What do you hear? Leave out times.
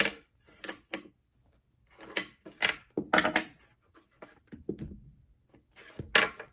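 Small wooden blocks being knocked over and pushed across a wooden tabletop by a cat's paw.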